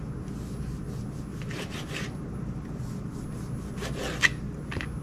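A kitchen knife cutting through soft refrigerated biscuit dough on a plastic cutting board: faint scraping strokes, with a few sharp taps of the blade on the board in the second half. A low steady hum runs underneath.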